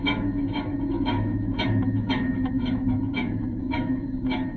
Kos, Greece, flag pole contact
contact microphones on the flag pole of Kos castle